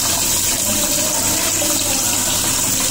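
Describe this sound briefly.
Hang-on-back aquarium filter's return water trickling steadily into the tank, a faint even splashing hiss.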